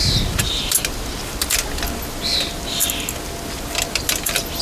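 Used steel horseshoes clinking against each other and the steel welding table as they are set in place by hand: a scatter of irregular light metallic clicks and taps.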